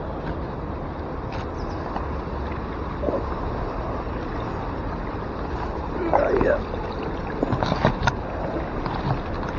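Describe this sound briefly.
A bicycle pulled from a canal clattering onto the bank.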